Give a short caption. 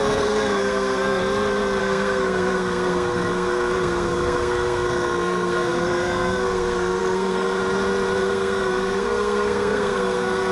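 Brushless motors and propellers of a 230-size mini quadcopter running in flight: a steady multi-toned hum whose pitch wavers up and down with throttle changes.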